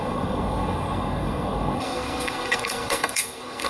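A quiet hiss of room tone, then from about halfway a run of short, sharp clicks and snaps as a vehicle's rear-door trim panel is pried away from the door, its retaining clips popping loose.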